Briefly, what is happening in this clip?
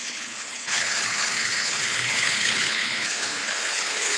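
N scale model trains running on the layout track.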